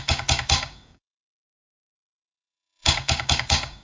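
Sharp clicks in two quick runs of four, about three seconds apart, each click decaying fast.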